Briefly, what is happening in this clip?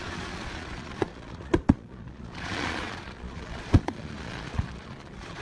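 Aerial firework shells bursting in quick, irregular succession: sharp bangs mixed with the crackle of sparkling stars.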